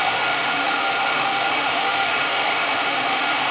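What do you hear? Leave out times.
Electric heat gun running steadily, its fan blowing with a constant motor hum, heating a heat-shrink butt connector so the tubing shrinks onto the wire.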